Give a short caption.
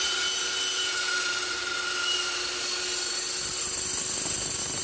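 Makita LC1230 slow-speed cold-cut saw with its 305 mm carbide blade running at full speed, giving a steady whine.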